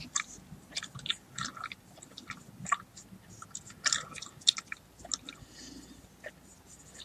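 Close-miked bubble gum chewing: irregular wet smacks and clicks, several a second, with a louder cluster about halfway through.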